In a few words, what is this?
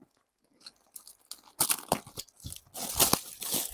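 plastic packaging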